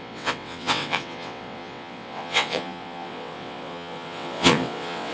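A handful of sharp clicks and taps from a circuit board and a soldering tool being handled on a wooden workbench, with one louder knock near the end.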